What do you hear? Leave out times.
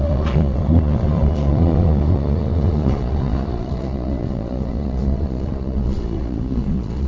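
Nottingham Express Transit tram running, heard from inside the passenger saloon: a steady low rumble with wheel clicks, and a faint whine from the drive that falls in pitch as the tram slows for a stop.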